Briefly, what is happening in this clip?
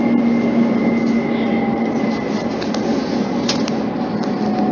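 Inside a Class 185 diesel multiple unit under way: a steady rumble of wheels on the rails and the underfloor diesel, with drawn-out whining tones that sink slowly in pitch as the train slows on its approach to a station.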